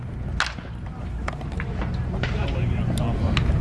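Wooden baseball bat striking a pitched ball in batting practice: one sharp, loud crack about half a second in, followed by a few much fainter knocks.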